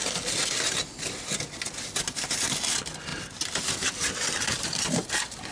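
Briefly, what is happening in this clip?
Hands working a superelevation strip under cork underlay on a model railway curve: a run of light, irregular scrapes, rustles and clicks.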